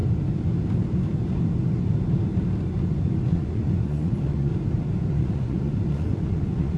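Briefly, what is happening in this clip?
Steady low drone of a Boeing 777-200ER's engines and rushing air, heard inside the passenger cabin during the climb.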